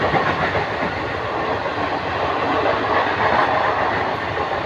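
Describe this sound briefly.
ICF passenger coaches rushing past at speed, wheels clattering rhythmically over the rails.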